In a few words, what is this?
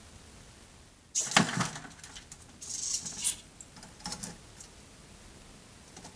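mouse trap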